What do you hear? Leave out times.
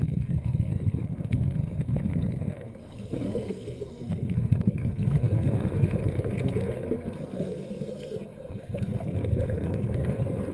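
A scuba diver breathing through a regulator, heard underwater through the camera housing.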